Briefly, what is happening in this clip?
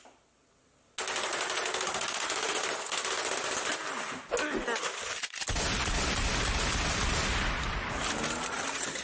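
A fast rattle of hits and crashes as a TV set is smashed.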